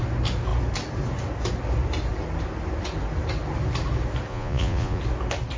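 Close-miked eating sounds: a string of irregular sharp clicks, a few each second, from chewing and handling food. About five and a half seconds in comes a louder snap as a cucumber is broken in half. A low steady hum runs underneath.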